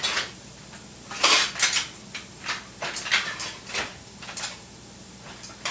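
Kitchen utensils clattering as someone rummages through a kitchen drawer for a meat chopper: scattered clinks and knocks, loudest about a second in, with more in the second half.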